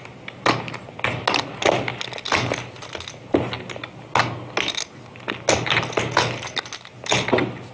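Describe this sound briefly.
Poker chips clicking as they are handled, stacked and pushed out at the table: an irregular run of sharp little clicks with a couple of quieter lulls.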